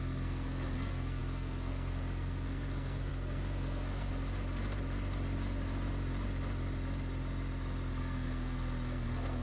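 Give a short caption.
BMW R1200GS Adventure's boxer-twin engine running at low, steady revs on a rough gravel track.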